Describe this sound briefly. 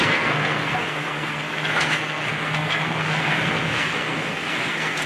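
Hydraulic demolition excavator working a grapple into a brick wall and roof: its diesel engine runs steadily under a continuous crunching and clattering of breaking brick and splintering timber.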